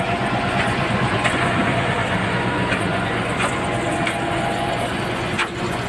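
Farm tractor engine running steadily as it tows a trailer through mud, with occasional sharp knocks.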